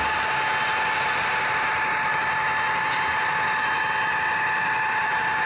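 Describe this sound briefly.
HO scale model train running steadily along the track: a steady high whine over a constant rolling hiss from the wheels and mechanism.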